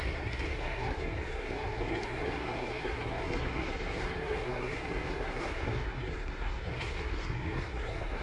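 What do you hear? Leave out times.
Wind rumbling on the microphone of a moving gravel bike, over a steady hum of tyres rolling on the road.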